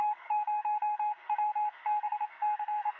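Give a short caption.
Morse code: a single steady beeping tone keyed on and off in a fast run of short and long beeps, over a hiss of radio static.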